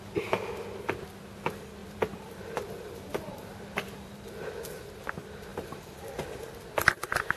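Footsteps climbing wet tiled steps: sharp clicks at about two a second, with a quick flurry of clicks and handling noise near the end.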